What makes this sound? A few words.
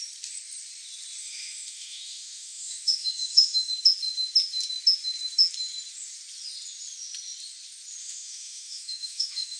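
songbird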